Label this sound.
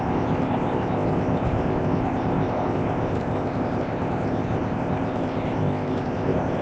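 weir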